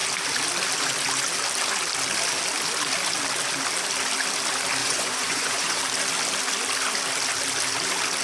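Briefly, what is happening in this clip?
Subliminal audio track: a steady, even rush like a flowing stream.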